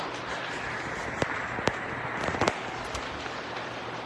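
Paper rustling with a few sharp clicks and taps as a spiral-bound planner is pulled into place and its pages pressed flat on a desk.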